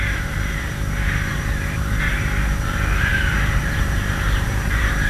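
A flock of crows cawing, the calls overlapping without a break.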